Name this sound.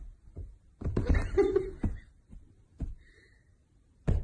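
kitten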